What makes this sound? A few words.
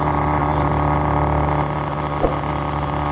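engine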